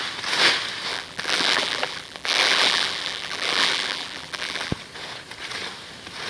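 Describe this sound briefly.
Dry oak leaves being swept aside with a branch used as a rake.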